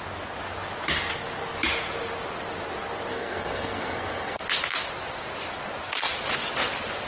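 Dry dead branches being snapped by hand, each one a sharp crack. There is a single crack about a second in and another a second later, a quick cluster of cracks a little past halfway, and a last loud crack near the end followed by softer crackling and rustling.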